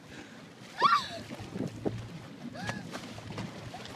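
Water splashing and lapping around a small boat, with three brief high-pitched vocal sounds from children, each rising and falling in pitch; the loudest comes about a second in.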